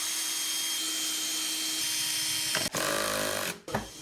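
Cordless drill/driver with a screwdriver bit backing screws out of a wooden crate lid. The motor whines up to speed and runs steadily for about three seconds, stops briefly, runs again for under a second and stops.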